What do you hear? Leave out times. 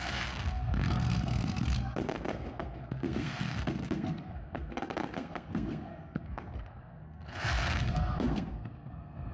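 Aerial fireworks going off: a series of shell explosions, each trailing into a long low rumble.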